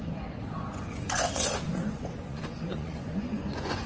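A crunchy bite into a ridged Ruffles potato chip a little over a second in, lasting about half a second, followed by quieter chewing.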